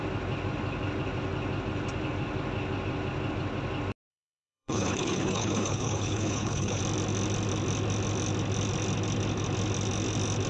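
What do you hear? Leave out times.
Diesel engines of a Komatsu D155A bulldozer and a large hydraulic mining excavator running steadily.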